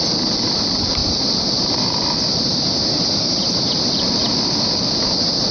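Steady, high-pitched chorus of insects such as crickets or cicadas, an unbroken shrill hum, over a low background rumble.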